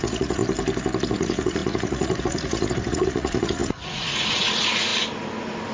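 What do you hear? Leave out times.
Kerosene running from a flexible coolant nozzle into an EDM work tank.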